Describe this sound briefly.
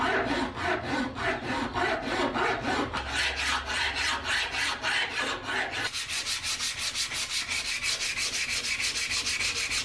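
Hand file scraping back and forth across the rusty steel jaw of an antique adjustable wrench held in a vise.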